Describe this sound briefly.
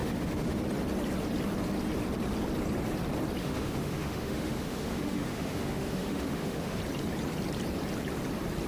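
Ocean surf.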